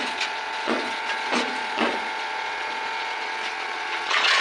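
Wooden spatula knocking and scraping against a metal wok of simmering potatoes and meat: a few separate knocks, then a longer, louder scrape near the end, over a steady background hum.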